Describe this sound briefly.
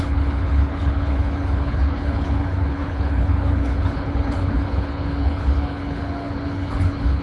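Karlsruhe tram in motion, heard from on board: a steady low rumble of wheels on street track and a constant hum.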